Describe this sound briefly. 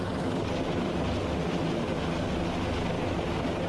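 A U.S. Coast Guard MH-65 Dolphin helicopter hovering close overhead. Its rotors and twin turbine engines run with a loud, steady drone throughout.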